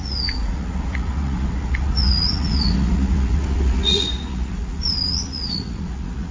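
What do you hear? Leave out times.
A small bird calling.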